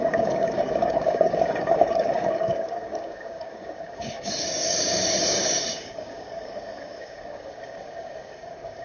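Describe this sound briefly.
Scuba breathing through a regulator underwater.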